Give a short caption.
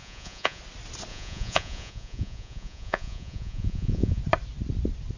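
Knife chopping on a cutting board.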